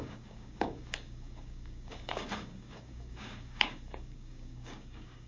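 Hands stretching a rubber joystick boot over its retaining flange and handling the joystick housing: scattered soft clicks, taps and rubbing, about a dozen in all, over a low steady hum.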